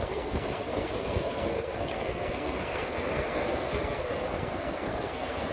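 Surf breaking and washing up on a sandy beach: a steady rush of waves, with wind rumbling on the microphone.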